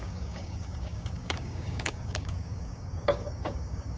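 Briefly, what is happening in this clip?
Irregular sharp clicks and knocks of hand tools and metal parts being handled while a spark plug is taken out of a small mower engine.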